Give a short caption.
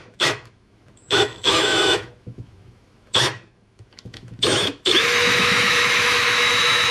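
Electric drill driving a self-tapping threaded insert into an aluminium extrusion, the insert cutting its own thread. The trigger is worked in many short pulses.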